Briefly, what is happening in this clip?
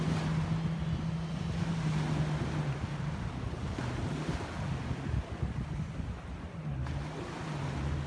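Jet ski engine running at a steady high drone as the craft speeds away, slowly fading.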